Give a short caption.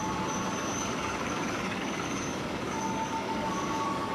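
Passenger train moving slowly, its steel wheels squealing against the rails. Several high, steady squeal tones start and stop over a continuous rumble of the wheels and the carriage.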